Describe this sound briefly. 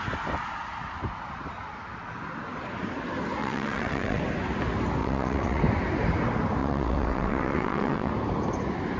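Traffic noise on a city street: cars passing.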